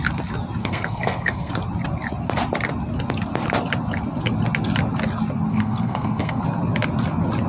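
Young raccoons chewing dry food pellets: a quick, irregular run of sharp crunches and clicks.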